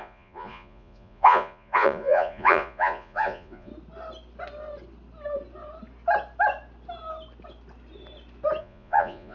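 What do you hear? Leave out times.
Rottweiler barking at a rock in its paddling pool.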